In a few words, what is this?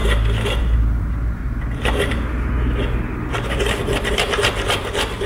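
glue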